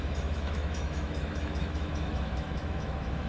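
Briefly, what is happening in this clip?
Norfolk Southern GE ES44AC diesel locomotive creeping past at close range, its engine a steady deep drone.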